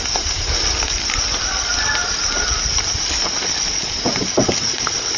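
Steady high-pitched insect chorus, with a low rumble underneath and a couple of faint knocks about four and a half seconds in.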